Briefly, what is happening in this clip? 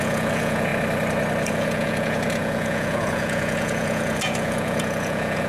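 Compact LS MT2-series tractor's diesel engine running at idle.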